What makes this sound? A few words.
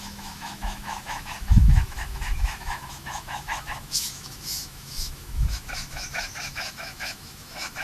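stick on paper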